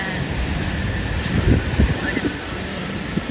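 Wind buffeting the microphone on a high, open ship deck, gusting hardest about one and a half seconds in. Right at the start there is a brief, high, pitched call lasting about half a second.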